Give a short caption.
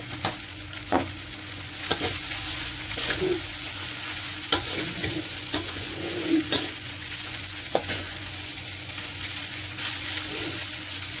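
Rice noodles and vegetables stir-frying in a steel wok: a steady sizzle, with frequent sharp clicks and scrapes as the spatula and chopsticks strike and toss against the metal pan.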